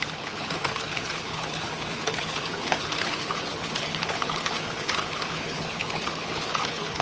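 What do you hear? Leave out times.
LEGO Great Ball Contraption modules running together: a steady hum of small electric motors under a constant clatter of plastic balls and moving LEGO parts, with many small clicks and ticks.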